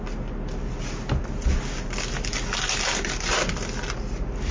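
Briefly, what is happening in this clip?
Foil wrapper of a 2019-20 Panini Prizm basketball retail pack crinkling and tearing in the hands in several short bursts as the pack is opened and the cards are pulled out.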